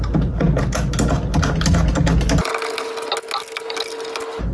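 Irregular light clicks and taps of a small hand tool and screws being handled against the scooter's frame, ready for tightening the screws from underneath, with one sharper click about three and a half seconds in.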